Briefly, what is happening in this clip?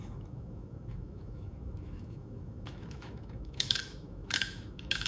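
Hands handling a Sweet Protection Falconer cycling helmet.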